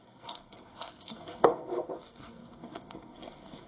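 A tortilla chip crunching as it is bitten and chewed: a few crisp crunches in the first two seconds, the loudest about one and a half seconds in, then quieter.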